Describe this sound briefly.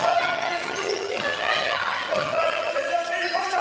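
Indoor basketball game sound in a large, echoing gym: voices calling out across the court, a ball bouncing on the hardwood floor, and shoes squeaking as players run.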